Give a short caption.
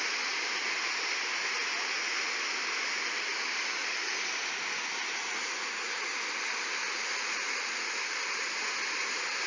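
Steady rushing of a 30-foot waterfall spilling over a rock ledge into a creek pool.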